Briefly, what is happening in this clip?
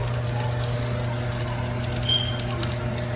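A steady low hum with faint background noise.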